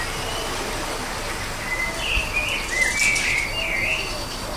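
A songbird calling a short run of chirps and warbling notes, starting about one and a half seconds in and lasting about two seconds, over a steady outdoor background hiss.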